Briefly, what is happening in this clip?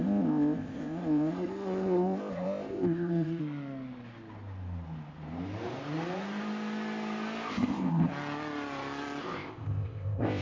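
Small rally cars, a Suzuki Swift and Fiat Seicentos, driven hard one after another, engines revving high, dropping and climbing again through gear changes several times over.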